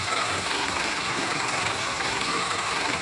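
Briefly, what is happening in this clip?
Sonalika Worldtrac 60 RX tractor's diesel engine running steadily at idle.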